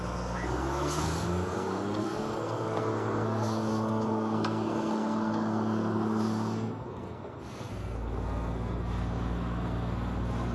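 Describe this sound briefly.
Diesel engine of a Wirtgen W 100 F cold milling machine revving up and running steadily at working speed over a constant rushing noise.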